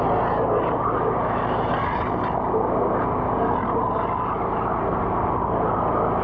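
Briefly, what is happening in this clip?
Drain jetter's engine and pump running steadily at a constant speed, jetting out a root-blocked drain.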